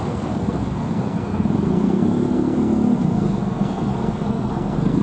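Heavy trucks' diesel engines running close by: a steady engine drone over a low rumble that grows louder and rises a little in pitch about two seconds in.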